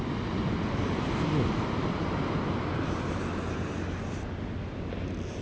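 Wind rumbling on the microphone over the steady wash of breaking surf.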